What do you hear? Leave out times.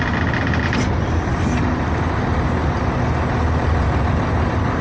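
Road traffic with a heavy vehicle's engine running close by.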